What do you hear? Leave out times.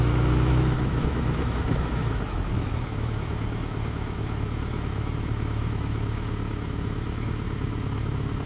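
Motorcycle engine running under way, recorded from the rider's helmet with wind noise.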